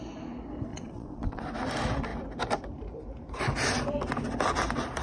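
Clear plastic packaging tray being handled and worked open: rustling and scraping with scattered sharp clicks, louder in the second half.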